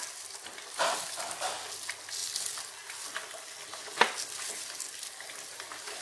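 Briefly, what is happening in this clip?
Chicken drumsticks sizzling in hot oil in a frying pan.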